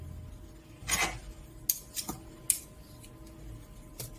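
Metal spoons scraping and clinking against each other as peanut butter is scraped off one spoon with another: a short scrape about a second in, then several sharp clicks.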